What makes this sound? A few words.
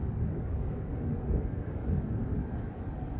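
jet aircraft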